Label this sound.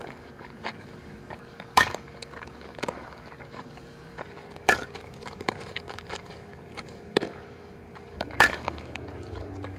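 softball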